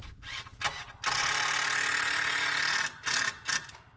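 Cordless drill driving a decking screw into a wooden roof stringer: one sustained run of the motor of nearly two seconds, starting a little over a second in, followed by two short trigger bursts as the screw is seated.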